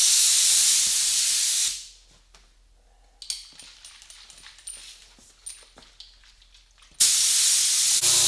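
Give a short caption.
Gravity-feed spray gun hissing as it sprays clear coat loaded with silver metal flake.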